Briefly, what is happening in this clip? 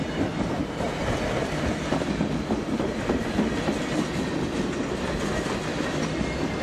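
CSX freight train cars rolling past close by, steel wheels clicking rhythmically over rail joints with a faint wheel squeal.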